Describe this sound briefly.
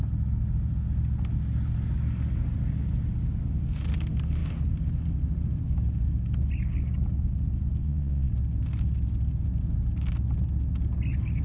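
Vehicle driving on a wet road, heard from inside the cab: a steady low engine and road rumble.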